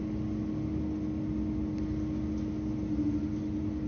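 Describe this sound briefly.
MAZ-205 articulated city bus under way, heard from inside: steady engine and road rumble.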